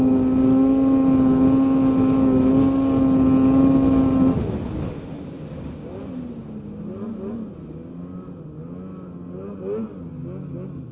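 A Polaris Pro-S 800 snowmobile's two-stroke twin engine runs at a steady, high, even pitch. About four and a half seconds in, the throttle is eased off and it falls to a quieter, lower, wavering note.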